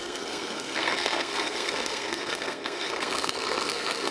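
Stick-welding arc from a Forney Easy Weld 100ST welder set to full amperage, crackling and hissing steadily as the rod burns, growing louder about a second in.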